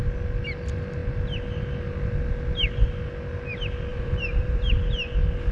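Wind buffeting the microphone with a steady low rumble, while a bird calls over and over in short, quick falling chirps.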